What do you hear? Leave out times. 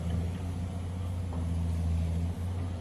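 Caterpillar hydraulic excavator's diesel engine running steadily.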